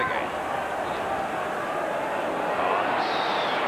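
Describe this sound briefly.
Large football stadium crowd: a steady din of thousands of voices, with single shouts standing out from it.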